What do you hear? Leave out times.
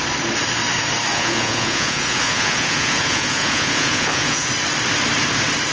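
Sawmill saw machinery running steadily while logs are fed through it: a loud, unbroken mechanical noise with a strong high-pitched hiss.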